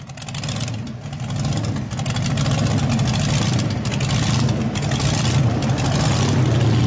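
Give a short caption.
Pulling vehicle's engine at full throttle during a pull, its pitch wavering and climbing.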